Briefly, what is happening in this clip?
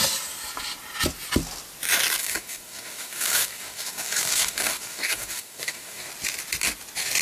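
Green masking material being peeled and torn off an old game board by hand, in many short spells of tearing, crinkling and scraping.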